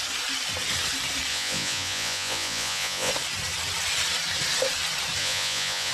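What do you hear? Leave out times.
Sliced sausage, carrots, onion and garlic sizzling in oil in a wok, a steady frying hiss, stirred with a silicone spatula that scrapes and taps against the pan now and then.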